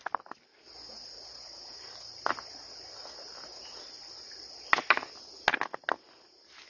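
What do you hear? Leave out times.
Footsteps and a few sharp, separate knocks.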